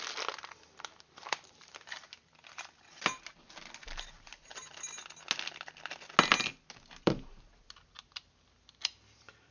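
Clear plastic packaging bag crinkling in irregular bursts as a small part is unwrapped, mixed with clicks and knocks from handling a cordless impact wrench and screwdriver on a bench mat. The crinkling is strongest near the start and around five to six and a half seconds in, with a sharp knock just after seven seconds.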